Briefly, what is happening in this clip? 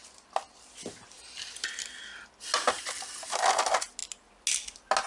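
Clicks and clattering of hard plastic laptop parts being handled and fitted by hand.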